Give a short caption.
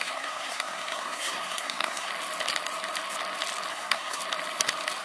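Riding noise of a road bicycle picked up by a rear-facing seatpost camera: a steady hum of tyres and air with frequent small rattling ticks from the mount shaking over the road.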